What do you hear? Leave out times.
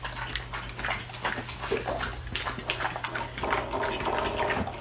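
Dogs lapping and slurping wet food from bowls: a rapid, irregular wet licking and smacking, over a steady low hum.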